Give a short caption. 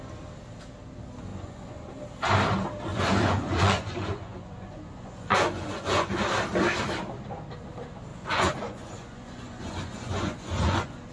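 Cat tracked excavator with a tiltrotator running steadily as it swings its boom and bucket.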